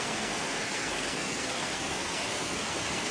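Steady rushing of a small waterfall, water running down over a rock slab.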